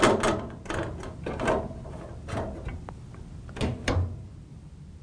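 Sheet-metal support bracket being set onto a dryer cabinet and its tab locked into a cutout: a series of light, irregular metal clicks and knocks.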